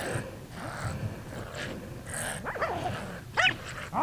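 Tracking dogs yelping and whining at a honey badger: several short, high cries that rise and fall, coming in quick succession in the second half, the loudest near the end.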